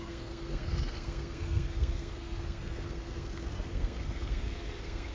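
Water running and trickling over the overflow edge of an infinity pool, with irregular low rumbles and a faint steady hum.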